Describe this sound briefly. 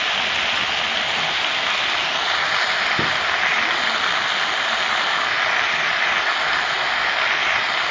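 Spiced green jackfruit pieces sizzling as they are fried down dry in an iron kadai.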